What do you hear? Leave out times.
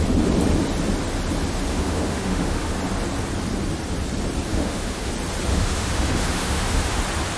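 Thunderstorm: steady heavy rain with rolling thunder.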